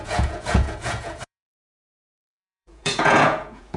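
Zucchini being grated on a metal box grater over a wooden board: several quick rasping strokes, which cut off abruptly into a second and a half of dead silence, then one louder scraping burst near the end.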